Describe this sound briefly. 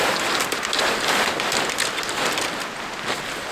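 Nylon tent fabric rustling and crinkling in irregular bursts as it is spread out and handled, with footsteps crunching on gravel and the odd click of an aluminium tent pole.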